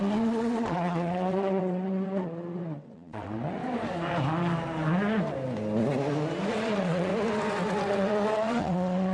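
Ford Fiesta RS WRC rally car's turbocharged four-cylinder engine running at high revs. The pitch holds steady, then rises and falls as the throttle comes on and off. The sound drops out briefly about two and a half seconds in, then comes back.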